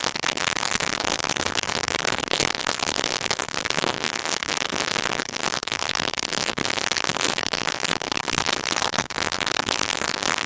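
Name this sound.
radiation detector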